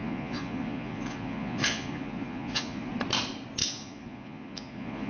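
About five sharp metallic clicks and clinks of small steel parts and tools being handled on a motorcycle gearbox cover's gear-change mechanism, the loudest about one and a half seconds in. A faint steady low hum runs underneath.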